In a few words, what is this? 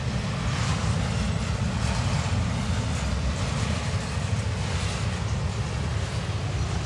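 freight train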